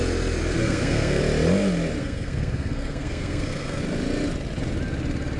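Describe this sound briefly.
Single-cylinder engine of a TVS Apache RR 310 motorcycle running as the bike rolls off slowly.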